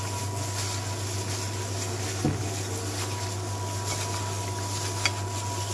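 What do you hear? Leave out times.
A gloved hand squishing and tossing raw shrimp with chopped vegetables and spices in a glass bowl, heard as a few faint soft knocks over a steady low hum and a thin steady high tone.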